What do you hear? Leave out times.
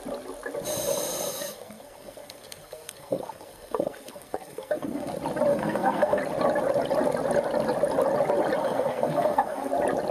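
Scuba diver breathing through a regulator underwater: a short hiss on each inhale.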